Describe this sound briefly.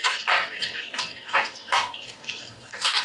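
Clothes being shaken out and dropped one by one into a top-loading washing machine tub.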